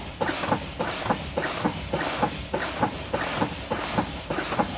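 Truck air brakes exhausting air in short hissing puffs, about three a second, as the service brake pedal is pumped rapidly with the engine off. Each application vents air, bleeding tank pressure down toward the low-air warning.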